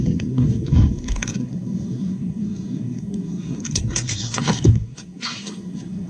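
Knocks as a hooked squawfish (Sacramento pikeminnow) is swung onto the boat, then a cluster of metal clicks and rattles about four to five seconds in as pliers work the lure free of its mouth. A steady low hum runs underneath and stops about five seconds in.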